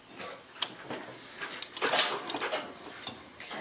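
Handling noise from an X-ray cassette in its upright holder: a run of light clicks and knocks, with a louder clatter a little after two seconds in.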